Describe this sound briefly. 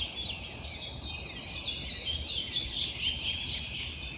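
Early-morning chorus of many songbirds calling and singing at once.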